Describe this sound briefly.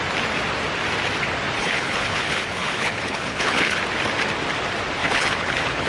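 Nylon stuff sacks rustling and crinkling as they are handled and opened, with a few short sharp crackles, over a steady rushing background noise.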